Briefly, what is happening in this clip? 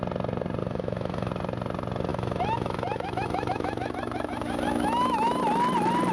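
Helicopter passing low overhead.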